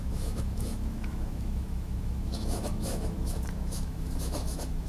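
Paintbrush stroking and scrubbing oil paint onto the painting surface: soft, irregular scratchy brush strokes, over a faint low steady hum.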